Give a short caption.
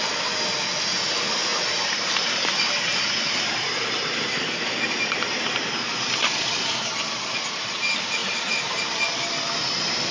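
Model railway train running on the layout: a steady whirring hiss from the locomotive's motor and wheels on the track, with scattered clicks.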